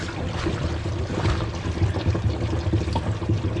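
Water pouring steadily into an RV fresh water tank as it is refilled, a continuous rushing trickle over a low steady hum.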